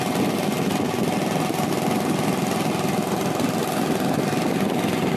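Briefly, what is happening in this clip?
Small wooden boat's engine running steadily under way, with a constant rush of water and wind.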